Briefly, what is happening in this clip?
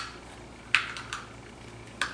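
Scattered light plastic clicks and taps as a camera battery charger and its cord are handled and a battery is pushed into the charger.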